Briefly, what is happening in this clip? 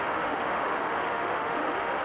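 Steady hiss of an open, narrow-band radio channel between transmissions, with a faint low hum under it.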